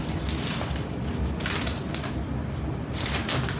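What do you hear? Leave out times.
Soft paper rustling and light handling noises from paper shadow-puppet cut-outs on sticks being moved behind a paper screen, coming in scattered short bursts over a faint steady low hum.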